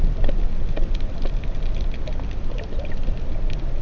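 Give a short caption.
Underwater sound picked up by a GoPro in its waterproof housing: muffled sloshing and gurgling water, with many scattered small clicks and crackles throughout.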